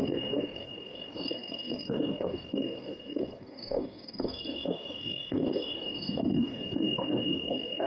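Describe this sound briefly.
Distant firecrackers and other explosives going off in irregular, overlapping pops and bangs, each trailing a short echo.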